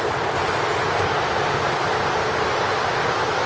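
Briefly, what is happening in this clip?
A steady, even rumble and hiss with no distinct events.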